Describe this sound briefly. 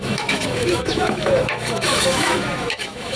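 A wooden spoon stirring pork pieces and chopped herbs in an aluminium pot, with irregular knocks and scrapes of the spoon against the pot and meat. A steady low hum runs underneath.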